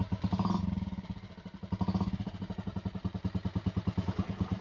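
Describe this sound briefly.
Small Yamaha four-stroke outboard motor, just started, running with a fast, even putter.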